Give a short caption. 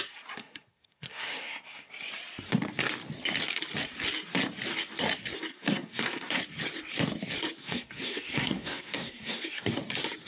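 Dice rattling inside a dice-stacking cup slid in quick circles across a hard tabletop.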